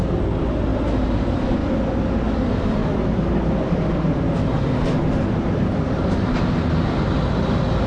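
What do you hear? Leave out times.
Diesel engine of a 75-ton heavy rotator tow truck running steadily while its boom lifts a loaded shipping container, with a faint steady whine over it.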